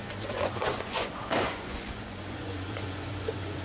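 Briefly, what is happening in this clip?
A few light knocks and clinks of kitchen utensils against a steel saucepan and bowl.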